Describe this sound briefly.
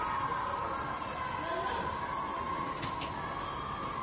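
Crickets chirring: a steady, high, unbroken trill.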